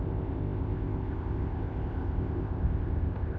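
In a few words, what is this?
motorcycle engine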